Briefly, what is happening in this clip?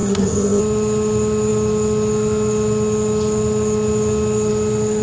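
Small 12-volt electric water pump in a model boat running with a steady electric hum.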